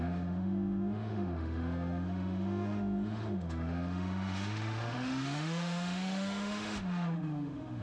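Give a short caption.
Nissan Xterra race truck's engine heard from inside its open, caged cab, its pitch climbing and dropping over and over as the truck accelerates and eases off.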